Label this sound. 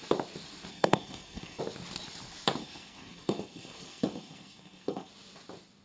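high heels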